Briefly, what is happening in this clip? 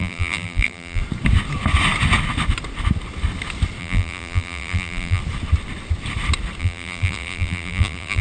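Mountain bike riding over a dirt trail.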